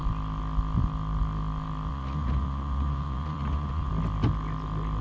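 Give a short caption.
Electric bow-mount trolling motor on a bass boat running at a steady hum, with a few short low knocks.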